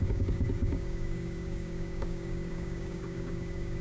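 Computer keyboard keys tapped in quick succession for about the first second, then only a click or two over a steady low electrical hum.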